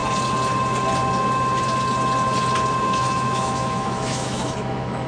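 Kitchen tap running with hands being washed under it, water splashing. The tap is shut off about four and a half seconds in.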